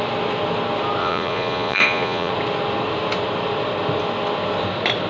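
A metal spoon clinking against a ceramic bowl while scooping food, a few sharp clinks with the loudest about two seconds in, over a low steady hum.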